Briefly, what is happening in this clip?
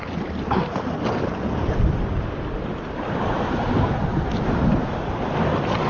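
Sea waves washing in and wind buffeting the microphone, a steady rushing noise with a few sharp clicks.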